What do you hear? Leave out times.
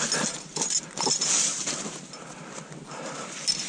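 Crunching and scraping in snow, with light metallic clinks coming in several separate bursts, as a steel sable trap is dug out and taken off its set.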